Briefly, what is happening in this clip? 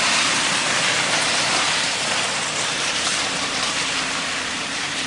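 A steady, even hiss with the faint low hum of a vehicle engine running underneath.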